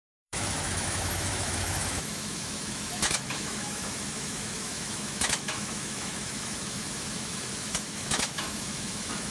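Folder gluer (carton pasting machine) running steadily, with a few sharp clicks over the run; the sound cuts in about half a second in.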